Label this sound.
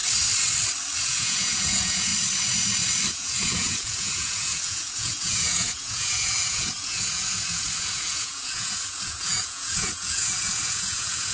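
power drill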